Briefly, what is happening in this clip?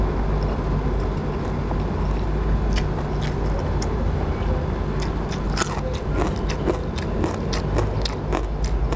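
Close-up chewing and crunching of crisp raw vegetables.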